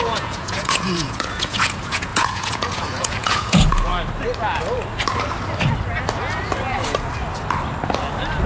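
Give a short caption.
Pickleball paddles hitting a hard plastic ball, sharp pops coming irregularly throughout during rallies.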